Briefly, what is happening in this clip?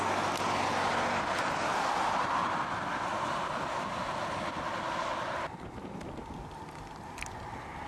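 Road-vehicle noise.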